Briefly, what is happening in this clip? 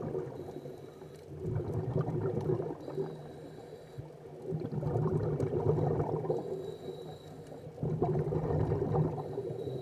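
Scuba breathing heard underwater.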